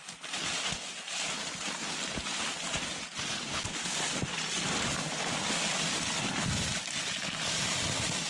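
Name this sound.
sleeping bag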